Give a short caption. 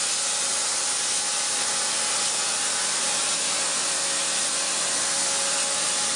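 CNC plasma cutter's torch hissing steadily as it cuts galvanized sheet steel.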